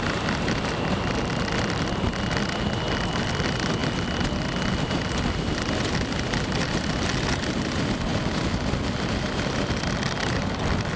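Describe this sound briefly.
Motorcycle engine running under way, heavily overlaid by wind rushing over the microphone.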